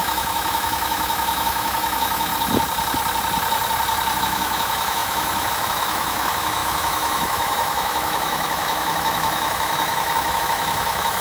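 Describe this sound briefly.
Mack CH613 tractor truck's diesel engine idling steadily, with a thin steady whine over the running.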